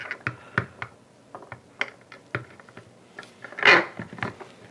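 Light clicks and knocks of a grey plastic TOTO Neorest toilet flange adapter being set down on the floor flange and shifted into place by hand, with one louder knock about four seconds in.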